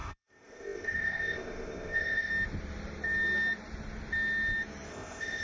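Wheeled excavator's travel alarm beeping steadily, five half-second beeps about a second apart, over a diesel engine running. The sound cuts out briefly near the start.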